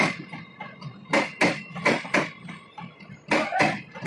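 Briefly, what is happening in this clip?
Wheels of a passing train of parcel vans and automobile-carrier coaches clacking over the rail joints again and again above a steady rumble.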